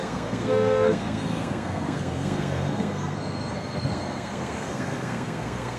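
A two-tone vehicle horn toots twice in short blasts, right at the start and again about half a second in, over a steady rushing background noise.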